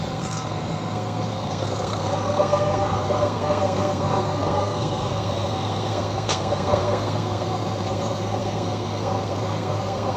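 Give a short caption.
JCB 3DX backhoe loader's diesel engine running steadily while it works its backhoe arm.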